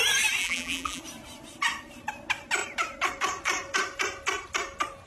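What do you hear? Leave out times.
A cat wearing small shoes walking on a hard tiled floor.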